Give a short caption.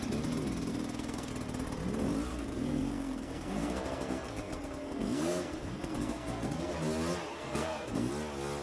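Two-stroke Beta 300 enduro dirt bike engine, blipped again and again, its pitch rising and falling in short revs as it is worked up rock ledges at low speed.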